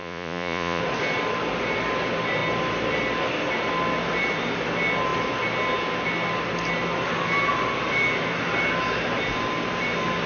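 HO-scale model diesel switcher running slowly, heard as a steady hum with a high tone pulsing about twice a second, over steady background noise. The sound drops out briefly just after the start.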